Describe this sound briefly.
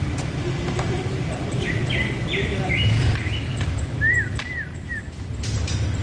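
A white-rumped shama giving a few short whistled notes.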